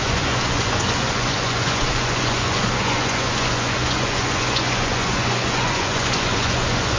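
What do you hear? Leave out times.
Steady rain pattering on a surface.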